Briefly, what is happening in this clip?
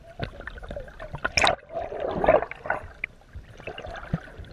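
Water sloshing and gurgling around a camera held just below the surface, heard muffled through its housing, with scattered sharp clicks and knocks.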